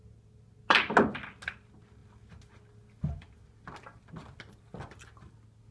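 Snooker balls clacking on the table after a cue shot: a sharp cluster of clicks about half a second in, then a single heavier knock about two seconds later, followed by lighter knocks. The phone is handled and rustles near the end.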